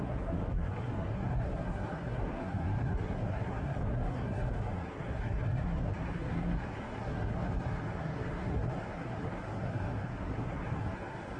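Steady low rumble and hiss of a vehicle driving along a road, tyre and engine noise with no distinct events.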